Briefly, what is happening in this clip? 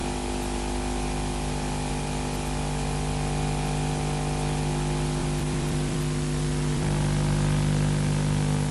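Steady electrical hum with hiss on a blank stretch of an old video recording.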